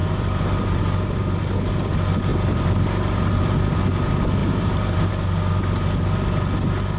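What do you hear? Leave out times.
Outboard motor running steadily as the boat cruises, a constant low hum, with water rushing past the hull and wind on the microphone.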